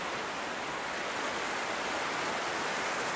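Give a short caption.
Small waves breaking and washing up a flat sandy beach.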